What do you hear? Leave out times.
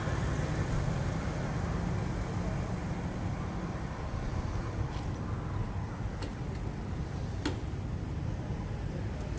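A vehicle passing by on the road.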